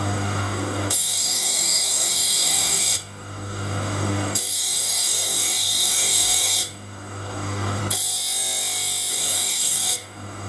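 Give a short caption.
Bench saw-blade sharpener's grinding wheel running and grinding the carbide tips of a large circular saw blade one tooth after another.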